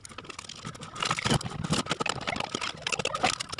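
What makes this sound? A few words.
handling parts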